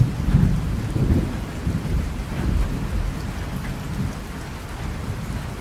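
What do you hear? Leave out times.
Steady rain with water streaming off a roof edge.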